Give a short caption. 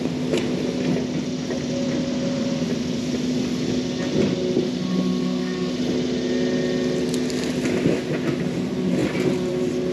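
Yanmar mini excavator's diesel engine running under load with a hydraulic whine that rises and falls as the boom and bucket move. Its bucket drags and scrapes through dirt.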